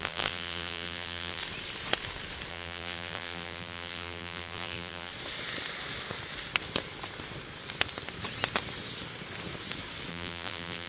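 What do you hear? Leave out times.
Glazed pork spare ribs sizzling on a wire grill over an open wood fire, with sharp crackles and pops from the fire now and then.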